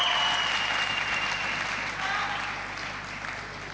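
Audience applauding, loudest at first and gradually dying away, with a few voices cheering over it in the first couple of seconds.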